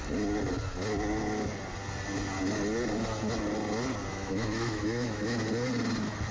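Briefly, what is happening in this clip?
Yamaha YZ250 two-stroke single-cylinder dirt bike ridden hard, its engine revving up and dropping off over and over as the throttle is worked.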